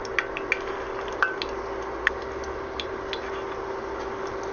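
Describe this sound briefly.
Battered rice croquettes deep-frying in hot oil: a steady sizzle with scattered sharp pops and crackles over a steady low hum.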